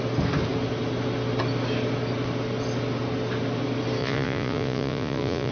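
Steady electrical hum with a few faint, short ticks.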